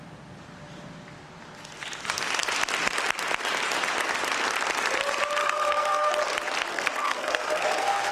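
Theatre audience applauding at the end of a dance performance. The clapping breaks out about one and a half seconds in after a low hiss of room tone, and a few high cheering calls rise over it from about four and a half seconds in.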